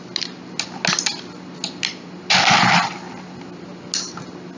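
Small gravel pebbles dropped by hand into a coconut shell around a cactus, clicking irregularly as they land, with a brief rustling scrape a little past halfway.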